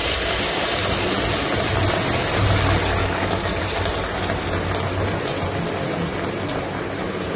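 Water poured from a glass into a hot pan of frying tomatoes, cashews and whole spices, sizzling and bubbling with small crackles, easing off slowly.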